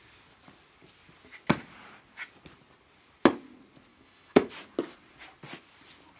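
Dough balls being set down one after another on a large metal tray, each landing as a sharp knock with a short metallic ring; about five knocks, the loudest near the start, the middle and a little past the middle.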